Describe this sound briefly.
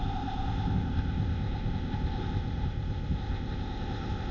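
Motorcycle engine under way, heard from the bike itself.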